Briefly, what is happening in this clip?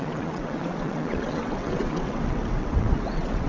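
Mountain trout creek water rippling and rushing steadily.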